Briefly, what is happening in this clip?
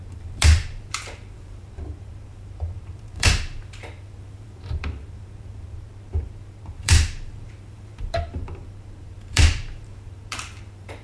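Flush side cutters snipping off the protruding leads of newly soldered capacitors on the underside of a motherboard.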